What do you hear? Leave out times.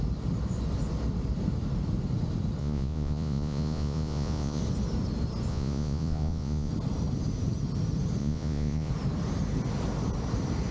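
Steady low rumble of wind and road noise from a vehicle travelling along a road, with no let-up.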